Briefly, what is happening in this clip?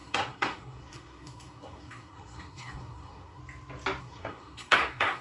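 Glass plates, bowls and tumblers clinking and knocking on a table while a meal is eaten by hand.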